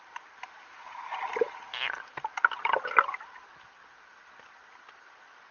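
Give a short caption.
Muffled water heard from underwater.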